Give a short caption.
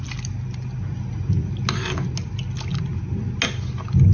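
A metal ladle stirs pineapple chunks through hot water in a stainless steel pot, with the liquid churning and sloshing throughout.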